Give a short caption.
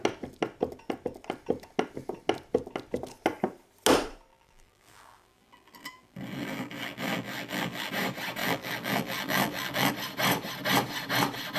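Short separate scraping strokes of hand metalwork on a ring band, growing denser, with one sharp click.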